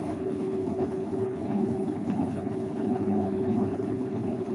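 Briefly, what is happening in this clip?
Seibu 001 series Laview limited express train running at speed.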